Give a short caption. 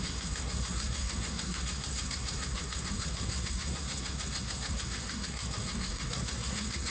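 Hotpoint AQXL105 washing machine spinning with a badly unbalanced load, the cabinet shaking and knocking in a rapid, steady rhythm.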